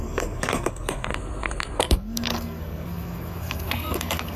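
Plastic toy guitar cracking and snapping as a car tyre rolls over and crushes it: a run of sharp cracks in the first two seconds and another near the end, over a low steady rumble from the car.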